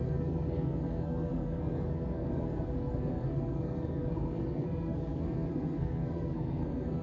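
Jet airliner cabin noise during the climb after takeoff: a steady, low rush of engine and airflow heard inside the cabin, with a few steady humming tones over it.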